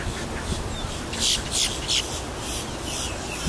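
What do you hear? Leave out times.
Black-necked stilt calling.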